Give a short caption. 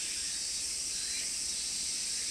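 A steady, high-pitched chorus of insects, an even shimmering hiss with no rhythm or pauses.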